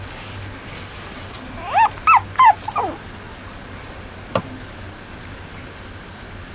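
Mame shiba puppy giving a quick run of about four high yips and whines, the last sliding down in pitch. A single light knock follows a little over a second later.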